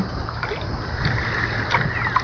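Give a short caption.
Spinning reel being cranked to wind in a hooked fish, with scattered light clicks and knocks over a steady wash of wind and sea on an open boat.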